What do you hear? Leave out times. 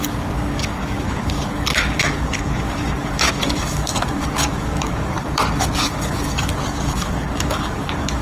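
Scissors snipping through a paper card.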